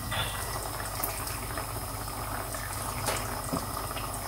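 Thick fish-and-rice sauce simmering faintly in a frying pan on a gas stove, over a steady low hum. A couple of small ticks come after about three seconds.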